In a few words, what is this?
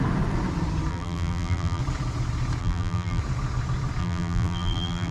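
car engine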